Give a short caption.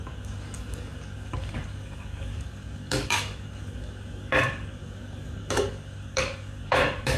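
A spoon scraping and clinking against a wooden mortar and a plate in short irregular clusters, with wet squishing, as pounded mixed salad with noodles is scooped out and heaped onto the plate.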